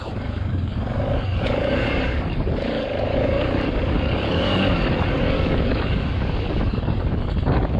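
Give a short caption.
BMW F650GS motorcycle engine running while the bike is ridden along a dirt trail.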